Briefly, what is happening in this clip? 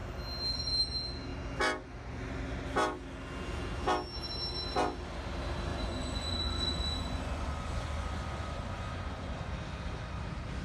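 BNSF diesel freight locomotives approaching and passing, their low rumble building steadily.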